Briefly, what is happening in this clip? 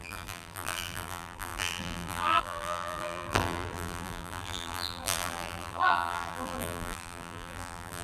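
Table tennis ball being hit back and forth with rubber paddles and bouncing on the table in rallies: a quick run of sharp ticks, in a reverberant hall. People's voices come in at times.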